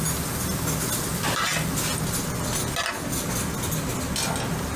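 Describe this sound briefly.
T-bone steaks sizzling over charcoal on a grill grate, with a steady hiss and scattered crackles.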